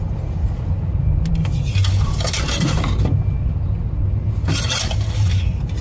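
Metal parts being handled: two short bursts of scraping and clinking, the second one briefly louder, over a low steady rumble.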